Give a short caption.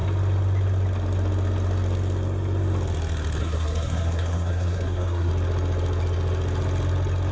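Tiger II tank's engine running as the tank drives, a loud deep drone whose pitch rises and falls a little.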